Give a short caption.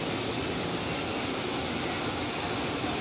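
Automatic cast stretch film machine and its rewinder running: a steady, even whir and hiss that holds without change.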